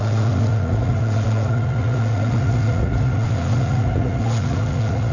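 Boat engine running at a steady drone, with water rushing past the hull.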